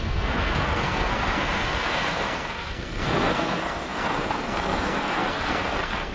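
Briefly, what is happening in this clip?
Skis sliding and scraping over groomed snow.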